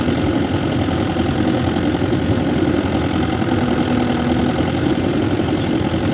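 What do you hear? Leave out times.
Backhoe loader's diesel engine running steadily while it digs, with a few short knocks.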